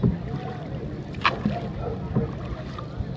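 Boat under way on a river: a steady low drone, with one sharp knock about one and a half seconds in and faint voices.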